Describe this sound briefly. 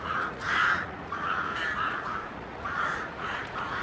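Rooks cawing at their nesting colony.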